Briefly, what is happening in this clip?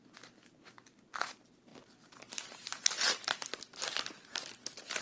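Plastic wrappers of trading card packs crinkling and crackling as they are cut open with scissors and handled.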